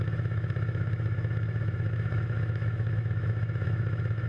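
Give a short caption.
Triumph Thunderbird Storm's parallel-twin engine running steadily under way.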